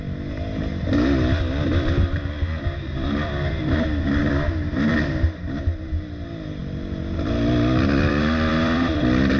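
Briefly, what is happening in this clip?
Off-road dirt bike engine, heard close from the rider's position, revving up and down repeatedly as it is ridden hard along a wooded trail, with clatter.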